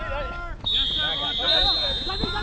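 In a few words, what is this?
shouting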